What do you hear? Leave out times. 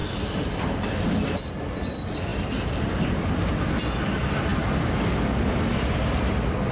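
EMD GP38-2 diesel locomotive, a two-stroke V16, hauling a cut of covered hoppers at slow yard speed.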